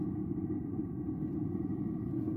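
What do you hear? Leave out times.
Propane burner of a Dometic RV water heater running with a steady low rumble, broken by sharp pops.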